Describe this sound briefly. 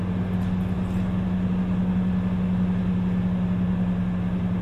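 Sendai city bus driving, heard from inside the passenger cabin.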